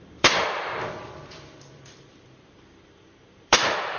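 Two shotgun shots about three seconds apart, each a sharp bang followed by about a second of room echo.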